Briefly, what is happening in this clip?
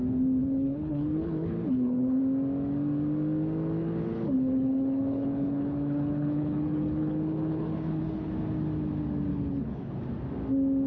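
Porsche 991.2 GTS twin-turbo flat-six, fitted with bigger turbos, under hard acceleration.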